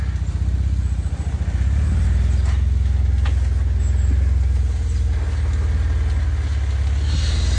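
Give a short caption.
Lifted Jeep Wrangler's engine running at low revs as it crawls over rocks.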